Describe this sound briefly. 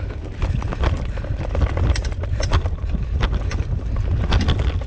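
Rhythmic footfalls and small knocks on a dirt woodland trail as a pair of Siberian huskies in harness run ahead, over a steady low rumble of movement.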